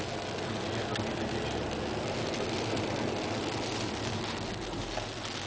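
Car driving on a wet road, heard from inside the cabin: a steady engine and tyre rumble, with a single sharp tick about a second in.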